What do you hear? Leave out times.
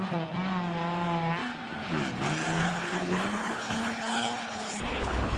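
Rally car engines. One revs up and down as it pulls away.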